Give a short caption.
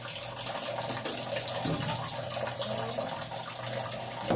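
Tap water running steadily, with a few short splashes as clothes are worked by hand in the water.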